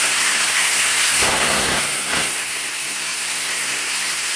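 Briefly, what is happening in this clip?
Vevor Cut50P air plasma cutter with pilot arc cutting 1/8-inch steel plate at 25 amps and 50 psi: a loud, steady hiss of compressed air and arc that starts suddenly.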